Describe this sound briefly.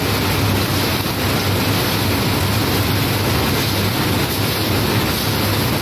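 Heavy tropical downpour falling steadily on a wet paved lane and rooftops: an even, continuous rushing hiss.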